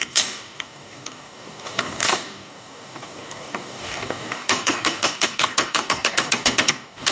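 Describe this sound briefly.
Hand tools and small metal parts clicking and clinking during final assembly of homebuilt helicopter main rotor blades. The clicks are sharp and scattered.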